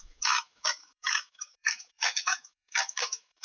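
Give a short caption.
A stickerless 3x3 speed cube being scrambled by hand.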